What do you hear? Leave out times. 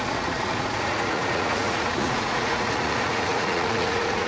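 Diesel engine of a Peterbilt 320 automated side-load recycling truck running, with a steady whine from the Labrie Helping Hand arm's hydraulics and a few thumps of carts.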